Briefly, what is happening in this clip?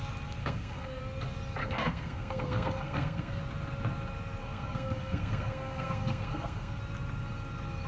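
JCB 3DX backhoe loader at work with its backhoe arm.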